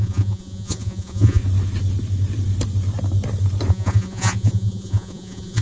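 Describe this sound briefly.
Canvas shoulder bag being handled and its flap opened: fabric rustling with scattered clicks and taps.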